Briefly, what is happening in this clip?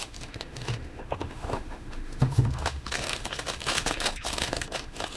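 Foil-wrapped trading card pack crinkling faintly as gloved hands handle it and tear it open.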